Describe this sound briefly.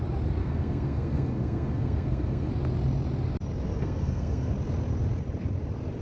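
Vehicle horns giving several short toots.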